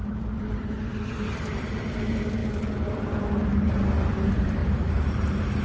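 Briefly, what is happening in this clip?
Road traffic: motor vehicles running and passing.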